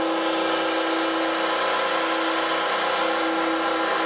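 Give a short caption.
Sound installation of PVC pipe and a yellow rubber tube pinched by servo arms, giving a buzzing, reedy drone with many overtones.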